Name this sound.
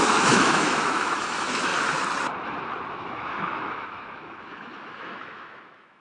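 ocean waves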